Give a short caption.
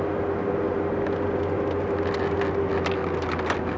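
Road and engine noise inside a moving car's cabin: a steady rumble with a faint hum that dips slightly in pitch, and light clicks and rattles scattered throughout.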